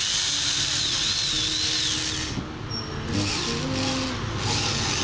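Prescott PT0101007+ 10 mm corded electric drill (280 W, 0–750 rpm) running free with an empty chuck: one run of about two and a half seconds, then two shorter bursts on the trigger.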